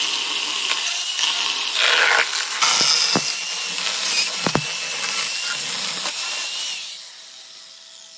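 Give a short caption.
Chainsaw cutting into an old wooden railway sleeper.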